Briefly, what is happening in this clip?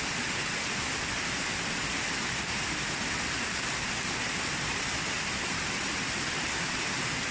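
Steady rush of a small rocky waterfall and stream, water splashing and cascading over the rocks.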